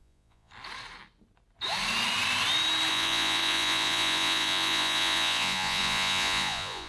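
Cordless drill spinning a thin circuit-board drill bit fast, boring a hole into a plastic wing nut held against it. The motor starts about one and a half seconds in, rises to a steady high whine, then slows and fades near the end.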